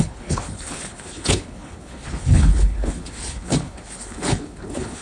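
Hands kneading and pressing a ball of risen yeast dough on a countertop: soft thuds and slaps about once a second, the heaviest a dull thump about two and a half seconds in.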